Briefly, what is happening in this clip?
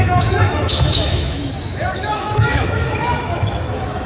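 Basketball bouncing on a hardwood gym floor during play, under shouting voices of players and spectators that echo in the large gym.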